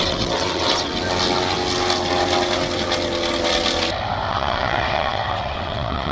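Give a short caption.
Sopwith Triplane's rotary engine droning as it flies past, its pitch falling slightly.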